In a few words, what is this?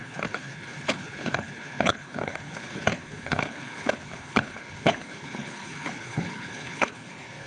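frying food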